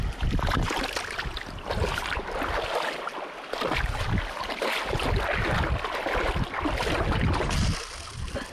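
Shallow water splashing and sloshing in irregular bursts, loudest about half a second in and again near the end.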